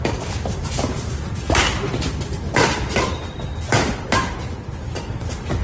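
Badminton rally: five sharp racket-on-shuttlecock hits over about three seconds, the three loudest about a second apart with softer ones between.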